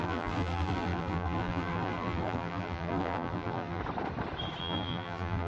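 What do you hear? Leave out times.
A bus driving through town streets, heard from inside the passenger cabin: steady engine and road noise.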